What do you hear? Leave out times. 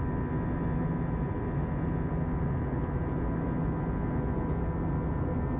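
Steady cabin noise of an Airbus A321-211 in flight, heard from inside the cabin: the low rumble and rush of its CFM56 turbofan engines, with several steady tones humming over it.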